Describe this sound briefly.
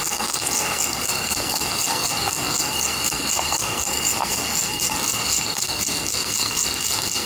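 Night insects calling: a steady high trill under a regular, rapidly repeating chirp, typical of crickets. A few sharp clicks and soft thumps break in.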